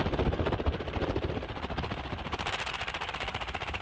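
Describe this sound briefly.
Vehicle driving on a rough road.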